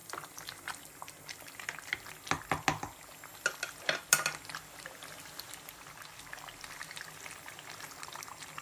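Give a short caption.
Spiced meat curry of bone-in meat and potatoes sizzling and bubbling in a stainless steel pot while it is stirred, with a utensil clicking and scraping against the pot.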